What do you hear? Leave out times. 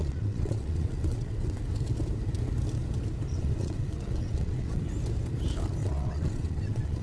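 Steady in-cabin road and engine rumble of a Maruti Gypsy cruising on a highway.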